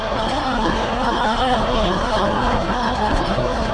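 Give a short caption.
Road and engine noise of a vehicle driving, recorded by a dash cam inside the cab.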